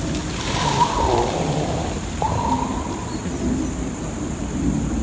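Asian elephant tusker flinging dry soil over its back with its trunk in a dust bath: a soft rushing spray of scattering dirt about a second in, over a steady drone of crickets.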